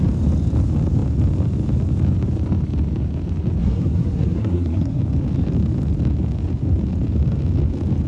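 A steady low rumble with no distinct events, like wind buffeting a microphone or a vehicle running.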